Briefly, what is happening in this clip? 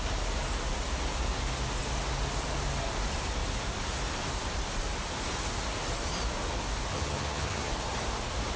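Crickets chirping in a steady run of short, very high-pitched pulses, over a constant low rumble.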